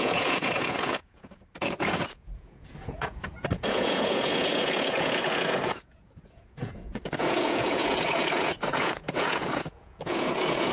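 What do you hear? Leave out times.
Cordless drill boring holes through a thin metal disc on a wooden table.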